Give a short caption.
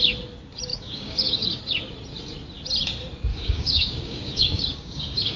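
Small birds chirping: a steady run of short, high, falling chirps.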